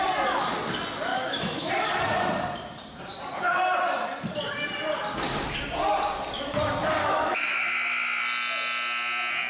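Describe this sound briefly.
Basketball game in a reverberant gym: players' and spectators' voices with the ball bouncing on the hardwood.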